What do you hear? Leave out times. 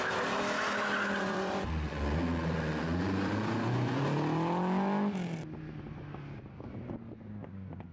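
Classic rally cars' engines revving hard as they accelerate away, pitch climbing through the gears.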